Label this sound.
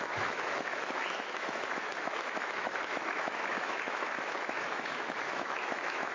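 applause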